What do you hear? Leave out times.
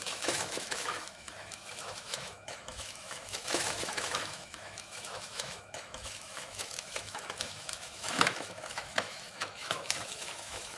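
Plastic courier mailer bag crinkling and rustling as it is handled and opened by hand, with frequent sharp crackles.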